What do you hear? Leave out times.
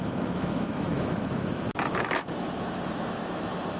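Motor scooter riding along at road speed: steady engine drone and road and wind noise.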